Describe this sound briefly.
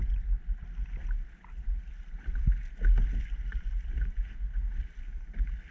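Kayak paddling: the paddle dipping and splashing in the water, with scattered sharp knocks at irregular intervals. A low rumble sits under it.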